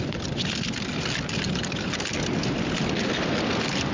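Steady rushing wind and surf noise on a GoPro action camera's microphone, with many short crackles and taps scattered through it.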